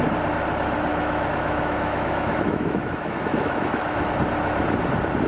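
Telehandler engine running steadily at idle close by.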